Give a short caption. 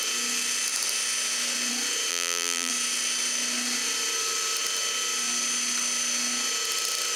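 Hand blender with a whisk attachment running steadily at medium speed, beating egg whites with a pinch of salt to a thick foam.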